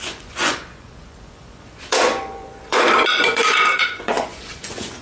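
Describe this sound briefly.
Repeated sharp chopping strikes, each with a short metallic ring, coming in quick runs: a heat-treated machete blade chopping into a wooden batten clamped in a vise, testing the edge. Before that there is a steady hum with two single sharp knocks.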